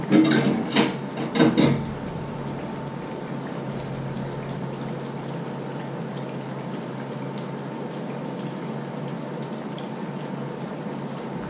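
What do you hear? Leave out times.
Metal spatula and knife clinking and knocking against a frying pan in scattered strikes.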